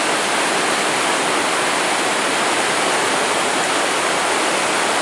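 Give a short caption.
A flood-swollen river pouring over a low weir, a loud, steady rush of churning water with no let-up.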